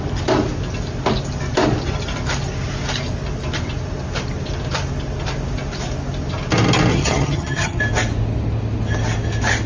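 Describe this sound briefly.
Kitchen work sounds.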